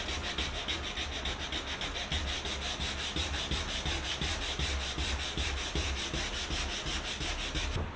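Sandpaper rubbed by hand over the wooden body of an antique spirit level, a scratchy rasp in quick, even back-and-forth strokes that stops about seven and a half seconds in.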